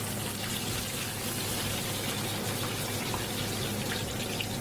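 Frog legs deep-frying in hot oil (about 400°F): a steady sizzle and bubble, with a few faint clicks as a wire skimmer lifts them out.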